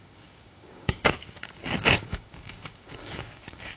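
Crisp tortilla chips crackling and snapping as a chip is pulled and broken from a loaded plate of nachos. The irregular crackles start about a second in and are loudest around two seconds in.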